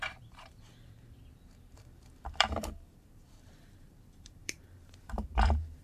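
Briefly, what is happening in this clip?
Jewelry pliers and small metal pieces clinking and knocking as they are handled and set down on a wooden tabletop: a handful of scattered taps and a short rattle.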